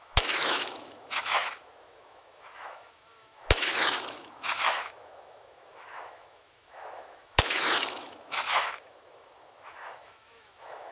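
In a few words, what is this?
pistol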